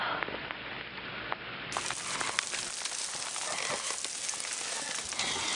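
Footsteps crunching through snow: an irregular patter of short crackling steps over a noisy background.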